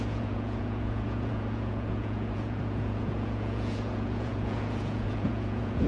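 Steady low mechanical hum over a hiss, with a few faint knocks near the end.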